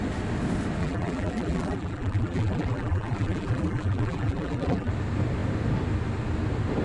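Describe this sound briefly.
Inside the cabin of a Taiwan Railways EMU3000 electric multiple unit running at about 100 km/h: a steady low rumble of wheels on rail.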